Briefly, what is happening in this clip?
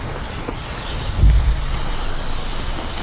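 Lit emergency road flare burning with a steady hiss while held against a fiberglass welding blanket.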